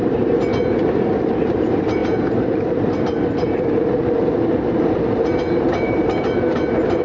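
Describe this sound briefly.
An interurban tramcar running along the line, heard from the driver's cab: a steady running noise with irregular clicks of the wheels over rail joints.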